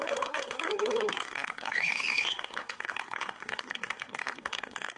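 Audience applause and clapping as a brass ensemble's last held notes slide down and die away in the first second. A short high-pitched call from the crowd rises about two seconds in. The clapping thins out toward the end.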